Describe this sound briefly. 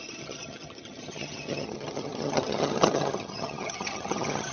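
Battery-powered ride-on toy UTV driving over dry ground: its electric drive motors and gearboxes whine while the wheels crackle over dry grass and twigs.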